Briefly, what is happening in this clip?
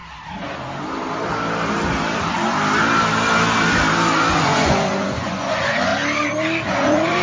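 Car doing a burnout: engine held at high revs while the tyres spin and squeal.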